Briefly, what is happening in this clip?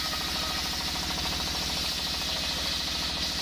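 A stationary single-cylinder diesel engine running steadily, belt-driving a large circular saw blade with a constant whine.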